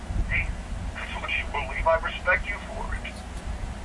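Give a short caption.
A voice talking, thin and narrow-sounding as if through a telephone line, over a steady low hum.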